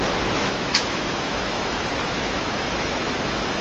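Wooden knitting needles give one faint click about a second in, over a steady low hiss of room noise.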